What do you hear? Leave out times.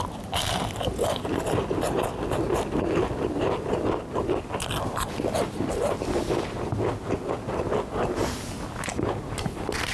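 Close-miked biting and chewing of a crisp, flaky packaged snack bar: dense, irregular crunches, bite after bite.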